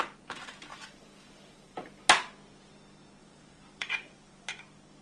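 Eggs being cracked and separated over a stainless steel mixing bowl: a series of sharp cracks and taps from the shells knocking against the rim and being handled. The loudest crack comes about two and a half seconds in.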